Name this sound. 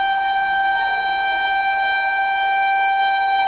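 train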